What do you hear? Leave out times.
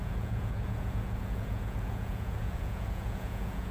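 Tugboat's diesel engine running steadily under load as the tug pushes against a ship's hull, a deep, even drone heard close by on the tug's own deck.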